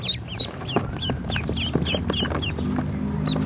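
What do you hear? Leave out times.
A brood of ducklings peeping.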